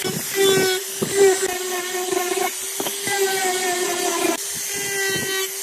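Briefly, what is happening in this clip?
Angle grinder with a sanding disc running and sanding a wooden board: a steady motor whine that wavers slightly in pitch as the pad is pressed and moved across the wood.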